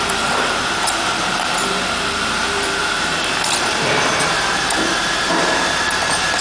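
Steady mechanical running noise with a faint steady whine, over which come a few light clicks and knocks, the sharpest a little before the middle.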